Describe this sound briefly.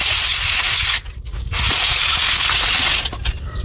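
Sandpaper, 220 grit, rubbed by hand over cured acrylic putty on an EPS foam board for the final smoothing: a dry, scratchy hiss.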